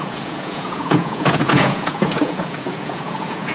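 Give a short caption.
Light knocks and clinks of tea ware being handled on a metal tea tray.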